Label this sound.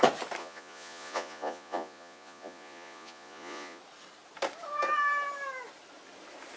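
cat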